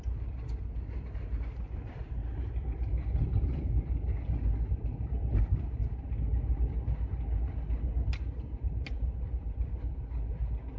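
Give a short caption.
Steady low engine and tyre rumble inside the cab of a GAZelle van at highway speed, with scattered small rattles.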